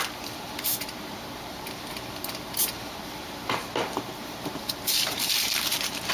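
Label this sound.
spray bottle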